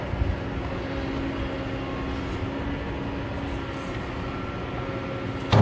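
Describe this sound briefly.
Excavator on a rocky hillside.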